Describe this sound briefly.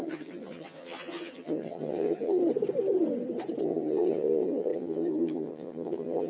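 Several domestic pigeons cooing, their low, throaty coos overlapping almost without pause.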